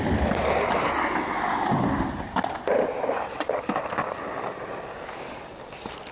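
Skateboard wheels rolling on asphalt, the rolling noise slowly fading. Sharp clacks come in a cluster a few seconds in.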